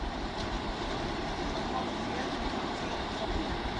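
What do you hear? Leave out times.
Engine of a truck-mounted water-well drilling rig running steadily.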